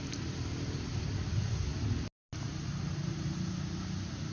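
Steady low rumble with hiss, broken by a brief dropout to silence a little over two seconds in.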